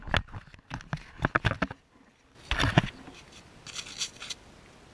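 Boots crunching and scraping on granular ice close to the microphone: a run of short scuffs and clicks, a louder scuff about three seconds in, and a crisp crackle about a second later.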